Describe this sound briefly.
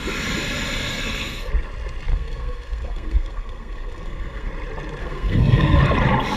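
Scuba diver breathing through a regulator underwater.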